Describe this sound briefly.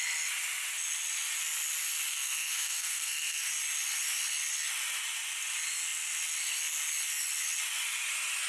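A few knocks and clatters.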